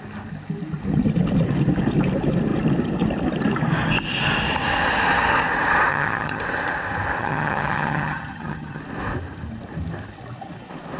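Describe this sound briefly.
Scuba diver's breathing through a regulator, heard underwater.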